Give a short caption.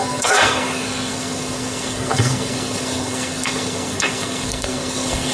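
Metal kitchenware clattering.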